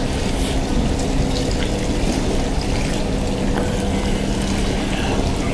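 Water lapping and splashing against a small boat's hull, a steady low wash with a faint continuous hum underneath.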